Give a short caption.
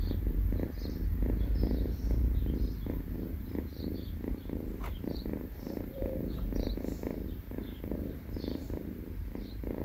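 Kitten purring softly and steadily while lying on its back being handled.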